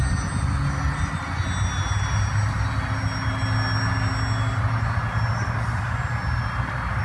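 Radio-controlled foamboard Spacewalker model airplane flying overhead, its electric motor and propeller giving a faint high whine that drifts slowly in pitch as it passes, over a steady low rumble.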